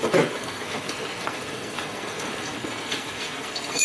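Diesel injector nozzle being tested on a hand-lever pop tester after a shim was added under its spring: a steady hiss with a couple of light clicks, then a short buzzing burst near the end.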